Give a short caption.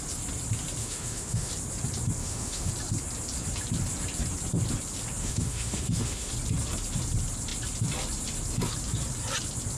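Knife cutting through a raw tuna loin on a plastic cleaning table.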